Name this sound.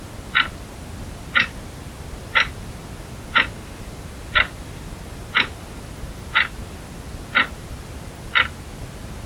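clock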